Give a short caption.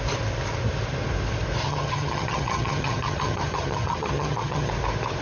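Wooden stir stick scraping the last of the thick acrylic pouring paint out of a small cup. Faint, short scrapes.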